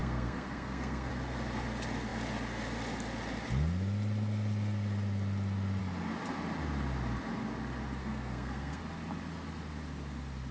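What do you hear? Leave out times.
A 2006 Lexus IS250's V6 exhaust note heard at the tailpipe through a Greddy SE cat-back system while driving.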